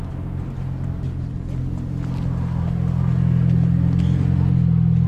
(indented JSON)
{
  "title": "Berlin: Vermessungspunkt Maybachufer / Bürknerstraße - Klangvermessung Kreuzkölln ::: 17.12.2010 ::: 18:03",
  "date": "2010-12-17 18:03:00",
  "latitude": "52.49",
  "longitude": "13.43",
  "altitude": "39",
  "timezone": "Europe/Berlin"
}